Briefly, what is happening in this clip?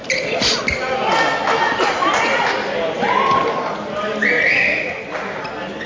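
Badminton rally in a large sports hall.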